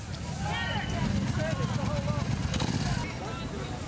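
Motorcycle engine running nearby, a steady low uneven rumble, with voices talking over it.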